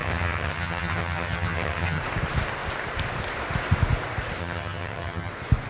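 An audience applauding steadily, the clapping tapering off near the end.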